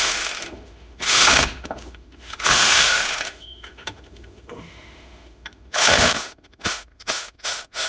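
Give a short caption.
Hand ratchet wrench loosening the 10 mm bolts that hold the pulley on a water pump, the belt still on to keep the pulley from turning. There are several short bursts of ratcheting.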